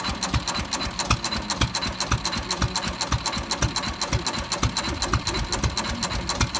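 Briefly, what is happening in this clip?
Fairbanks-Morse Model Z 1½ hp single-cylinder hit-and-miss stationary engine running, a steady, rapid, even run of mechanical knocks.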